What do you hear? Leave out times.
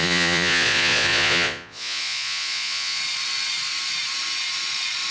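Electric motors and gear trains of a LEGO Technic tracked RC straddle carrier whirring as it drives, with a high whine that wavers in pitch.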